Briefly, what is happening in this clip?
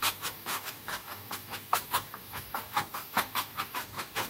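Brush strokes on a canvas.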